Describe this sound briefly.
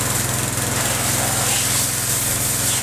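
Sanchin high-pressure washer running steadily at about 40 bar, its motor drone under the hiss of the water jet spraying onto a scooter.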